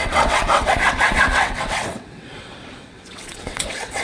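Large kitchen knife sawing back and forth through a thick pizza crust and scraping on a wooden cutting board, in quick strokes for about two seconds, then only a few faint scrapes and a click near the end.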